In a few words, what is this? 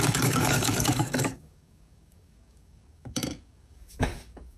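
whisk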